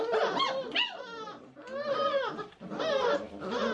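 Four-week-old Great Dane puppies crying and whining in a string of high, wavering cries, some overlapping.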